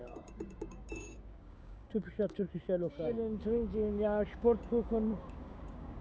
old man talking about a kulturverein
Berlin, Germany, 19 April 2011, 10:59